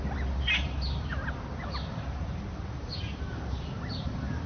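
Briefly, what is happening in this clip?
Northern bobwhite quail calling softly: faint, scattered short high chirps and peeps.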